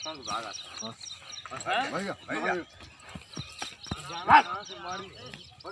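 Short shouted calls from people, several in a row, each rising and falling in pitch, the loudest about three quarters of the way through.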